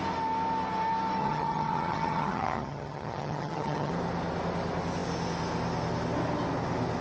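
Electrical distribution transformer humming: a steady low hum. A higher steady whine over it bends down in pitch and fades about two seconds in.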